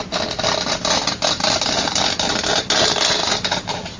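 Fingernails scratching quickly over the glitter-coated white rim of a decorative wreath, close to the microphone: a dense run of short, crisp scratching strokes that stops right at the end.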